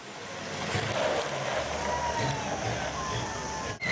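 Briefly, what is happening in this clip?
Ford crew-cab diesel pickup doing a burnout: the engine revs climb and fall again and again over a steady high tyre screech. The sound breaks off abruptly a few times between takes.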